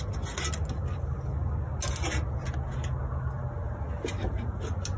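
Scattered clicks and scrapes of hands working a jumper wire around the battery and engine bay, with one sharper click about two seconds in, over a low steady hum.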